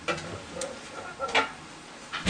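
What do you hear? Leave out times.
Light clicks and knocks as a thick wooden cutting board is turned and handled by hand.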